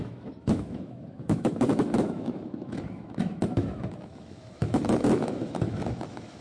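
Fireworks display: rapid bangs and crackles from aerial shells bursting in repeated volleys, with a low rumble between them; a fresh, louder volley breaks out about four and a half seconds in.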